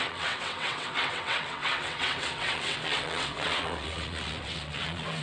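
A small hand brush scrubbing soapy bathroom floor and wall tiles along the corner joint, in quick back-and-forth strokes, about three a second.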